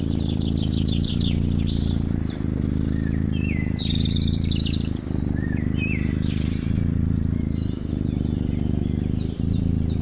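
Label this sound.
cat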